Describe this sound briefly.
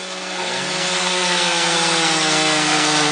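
Chainsaw running at speed as it cuts down into a block of wood.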